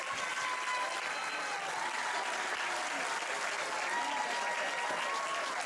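Audience applauding and cheering, with drawn-out whoops rising and falling over steady clapping.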